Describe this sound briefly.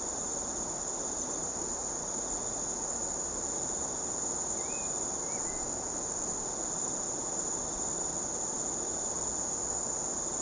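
Steady high-pitched insect chorus over the even rush of a swift river current.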